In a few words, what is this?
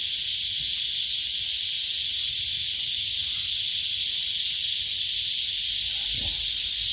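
insects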